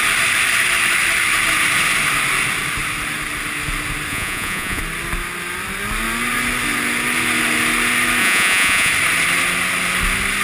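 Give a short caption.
Arctic Cat Sno Pro 500 snowmobile engine under way on a trail, running at a steady cruise.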